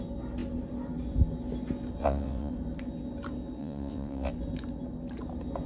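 Thick green salsa with pork in a clay cazuela being stirred with a wooden spoon: faint, scattered wet squelches and small pops from the sauce.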